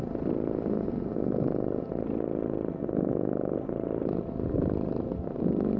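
Domestic cat purring: a continuous rapid rumble that swells and eases in even waves about once a second.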